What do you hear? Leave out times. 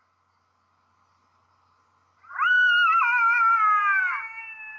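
Black-backed jackal calling.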